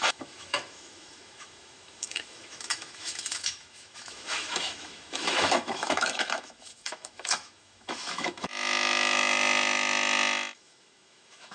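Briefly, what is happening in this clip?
Metal Nespresso capsules clicking and rattling as they are handled and loaded into a Nespresso coffee machine.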